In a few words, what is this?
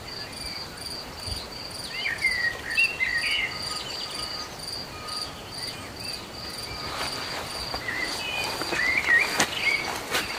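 insect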